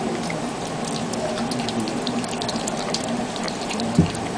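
Miniature pinscher puppy chewing a broccoli floret: many small wet, crunchy clicks and smacks, with a single low thump about four seconds in.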